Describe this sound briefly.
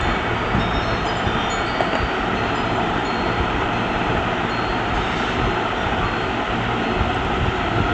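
Steady background hiss of a quiet room.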